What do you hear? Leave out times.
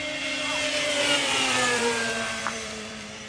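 Electric radio-controlled warbird model planes making a fast pass.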